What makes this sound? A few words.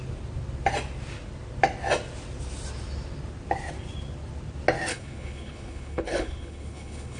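knife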